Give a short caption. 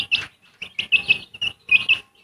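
Young chickens peeping and clucking in runs of many short, high calls.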